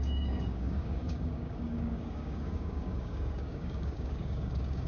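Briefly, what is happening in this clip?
Onboard a 2001 Scania L94UB city bus under way: the rear-mounted nine-litre diesel engine drones low, swelling louder several times and rising and falling in pitch as the bus pulls away and runs up through the gears.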